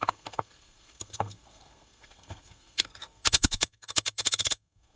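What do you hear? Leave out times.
Metal engine parts and hand tools being handled: scattered clinks and knocks, with two brief spells of rapid metallic jingling.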